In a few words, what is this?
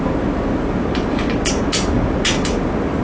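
bolt tightening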